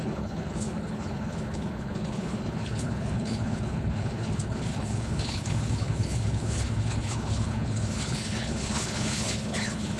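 Bus engine running steadily, heard from inside the passenger cabin as an even low hum.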